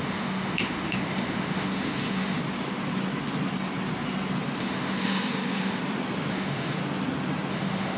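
Small bells on a cat's collar tinkling faintly and irregularly as the cat squirms, with two sharp clicks about a second in. A steady low hum runs underneath.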